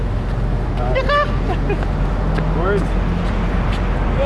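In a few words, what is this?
traffic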